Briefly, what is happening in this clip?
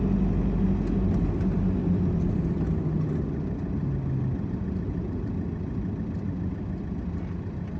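Steady engine and road noise heard from inside a moving car in traffic, a low hum.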